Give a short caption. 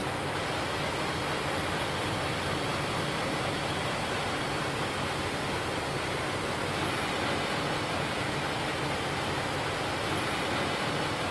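CLAAS Lexion 8800 combine harvester working in standing wheat: a steady machine rumble and hiss from the engine and threshing gear.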